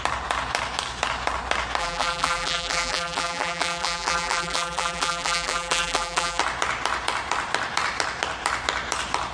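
One person clapping their hands steadily, about five claps a second.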